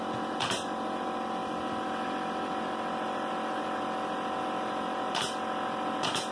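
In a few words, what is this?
air compressor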